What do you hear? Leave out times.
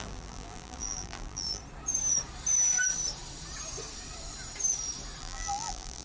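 Labrador dog whining in short, soft, high-pitched whimpers.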